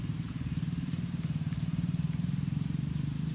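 A small engine running steadily with a rapid low pulse, dropping away near the end.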